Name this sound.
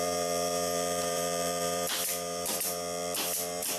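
air compressor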